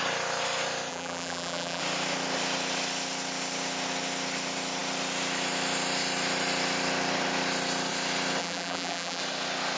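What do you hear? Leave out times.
Pressure washer running steadily, its jet hissing as it sprays the windshield and the seams at its base, with the machine's steady hum underneath.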